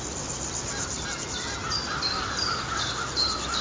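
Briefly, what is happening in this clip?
Rural field ambience of crickets and other insects chirping in a steady, pulsing high drone.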